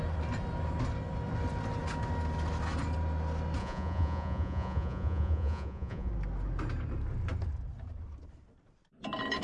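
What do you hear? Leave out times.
A motor running steadily with a low hum and a steady whine.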